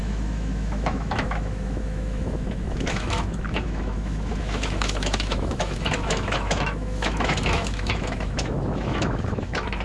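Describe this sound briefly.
Excavator's diesel engine running steadily, heard from the cab, while the bucket digs through a beaver dam of silt and sticks: frequent sharp cracks and snaps of branches breaking and mud being scraped.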